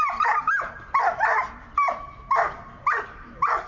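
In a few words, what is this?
dog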